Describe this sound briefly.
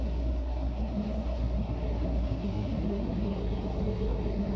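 Tokyu 8500 series electric train running at speed.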